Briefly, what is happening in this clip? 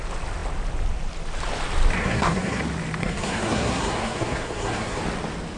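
Choppy lake water splashing against a bass boat's hull, with wind buffeting the microphone.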